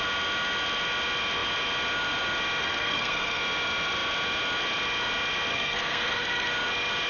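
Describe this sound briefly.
Align T-Rex 600 CF radio-controlled helicopter in flight, heard from a camera mounted on board: a loud, steady whine of its drive train and spinning rotor over rushing air, the pitch shifting slightly a few times.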